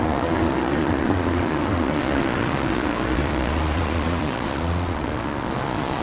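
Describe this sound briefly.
Road traffic on a town street: cars driving past one after another, a steady noise of engines and tyres that swells and eases as vehicles go by.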